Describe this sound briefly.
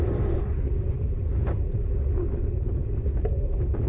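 Heavy wind rumble on the microphone of a moving bike, with a steady drone underneath and frequent small knocks and rattles from the ride.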